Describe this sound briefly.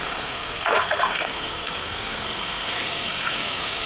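A creek-side chorus.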